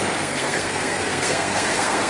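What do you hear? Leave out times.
Automatic cartoning machine running while it packs dishwasher tablets into cartons: a loud, steady mechanical clatter of conveyors and carton-handling arms under a constant hum.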